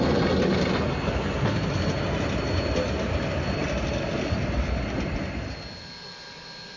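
Rail speeder (motorized track car) running along the rails, its wheels rolling and clacking on the track, with one sharp click about one and a half seconds in. The sound is loudest at the start and fades as the car moves off, dropping to a quiet steady background about six seconds in.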